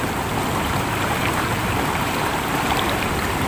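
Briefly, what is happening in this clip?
Steady rushing and babbling of a clear mountain stream flowing over rocks, heard close to the water. A few brief louder splashes come from a person bathing in the pool.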